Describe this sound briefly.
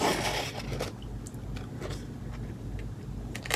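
Thin paper pages of a softcover colouring book rustling and swishing as they are turned and flexed by hand.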